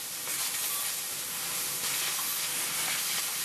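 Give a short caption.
12 kW fiber laser cutting 8 mm stainless steel plate: a steady hiss of assist gas blowing through the copper nozzle, crackling with many quick pops as the beam cuts through. A faint steady tone runs underneath.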